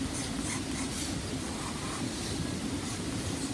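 Pencil scratching faintly on sketchbook paper in short, repeated strokes as an oval is traced over, against a steady low hum.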